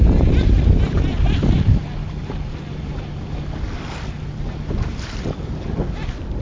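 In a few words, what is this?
wind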